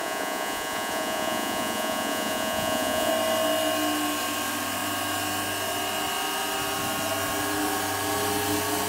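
Asahi-type high-speed tubular centrifuge (SC Techno CS83) running: a steady hum with several whining tones that waver slightly in pitch.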